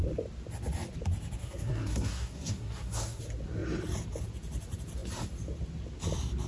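A brown water-soluble colour pencil scratching faintly over textured Canson XL 180 gsm mixed-media sketchbook paper in short, irregular strokes.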